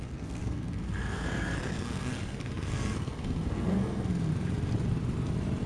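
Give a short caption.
Quad (ATV) engines running close by, a steady loud low rumble.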